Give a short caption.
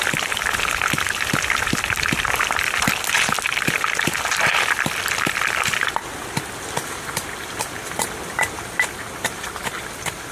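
Whole fish frying in hot oil in a pan: dense sizzling and crackling.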